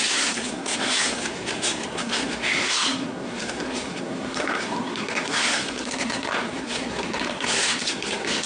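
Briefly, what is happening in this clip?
Outer layers of a brown paper towel roll being torn and peeled off by hand to free the glued end: repeated, irregular ripping and crinkling of paper.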